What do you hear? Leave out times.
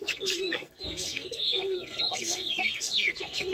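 Chicks peeping in a steady stream of quick, high, falling chirps.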